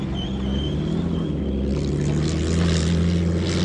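1956 Jaguar D-Type's twin-cam straight-six engine running as the car drives slowly past, its pitch steady and then starting to climb near the end as it picks up speed.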